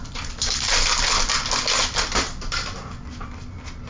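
Trading cards being handled by hand: a quick run of crisp rustles and slides of card stock, busiest in the first half and tapering off.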